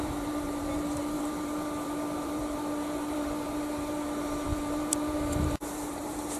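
A steady hum held at one pitch over a low rumble. It cuts out for an instant about five and a half seconds in.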